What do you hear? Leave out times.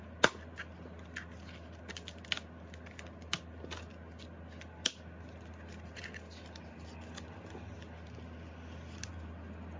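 Photocards being handled and slid into clear plastic binder sleeves: soft crinkling of the plastic with scattered sharp clicks and taps.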